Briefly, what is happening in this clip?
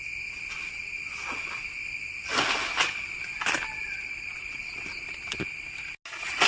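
Steady high-pitched insect chorus, with a few short crackling rustles of the hog plum tree's leaves and branches as it is pulled and shaken.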